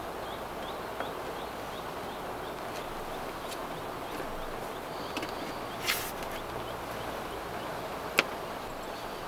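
Steady rain falling, with a bird giving a fast run of short, high chirps through the first half. Two sharp taps come later, one about two-thirds of the way in and one near the end.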